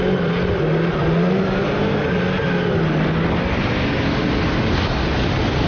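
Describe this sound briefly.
1984 Yamaha Phazer snowmobile's 485cc two-stroke twin idling steadily.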